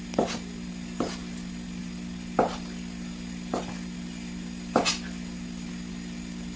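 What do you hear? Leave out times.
Chef's knife slicing through a fresh boletus (porcini) mushroom and knocking on a plastic cutting board: about seven irregular knocks.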